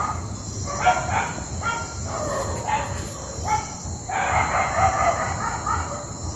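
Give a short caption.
Fruit bats giving irregular squawking, chattering calls in short clusters, typical of bats squabbling while they feed. A steady insect chorus runs behind them.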